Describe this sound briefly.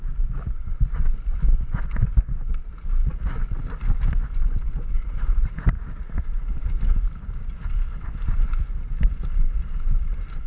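Wind rushing over a body-mounted action camera's microphone, with the rattle and knocks of a mountain bike descending a rough dirt trail.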